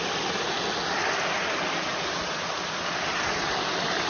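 Small rocky creek running steadily over stones.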